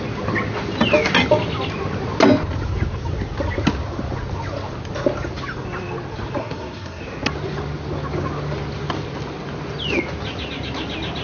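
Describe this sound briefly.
Chickens clucking now and then in short calls, with a few sharp knocks as a cleaver chops into a durian's spiky husk on a bamboo table.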